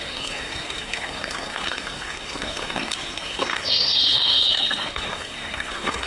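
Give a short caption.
Water trickling steadily, with wild birds giving six short, high calls.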